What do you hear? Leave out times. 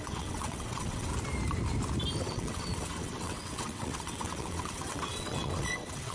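Hooves of several horses walking on a hard, wet paved road: many overlapping clip-clops with no break between them.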